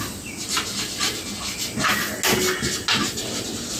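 Marker pen writing on paper: faint, brief scratchy strokes, a few of them standing out, as a word is written.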